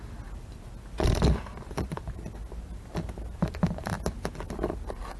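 Close handling noise from a small tripod phone stand being fitted and adjusted: a sharp knock about a second in, then a run of small clicks and scrapes.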